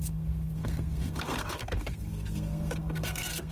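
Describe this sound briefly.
A plastic spatula scraping and knocking against the nonstick pot of a Max Burton Stove To Go as risen bread dough is worked into a ball, in scattered clicks and scrapes.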